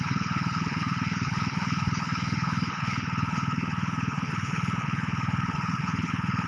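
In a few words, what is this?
engine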